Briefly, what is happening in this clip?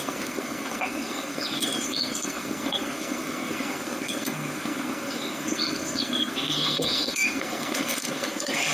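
Samovar boiling steadily, with birds chirping throughout.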